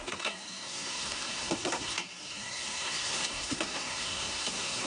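Beef fajita steak sizzling on the hot grill grate of a Ninja indoor grill, with several sharp clicks of metal tongs against the grate and the meat as the pieces are flipped.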